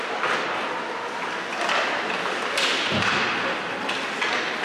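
Ice hockey play on the rink: sharp clacks of sticks and puck, and a dull, heavier thud just after three seconds in, over a steady rink hubbub.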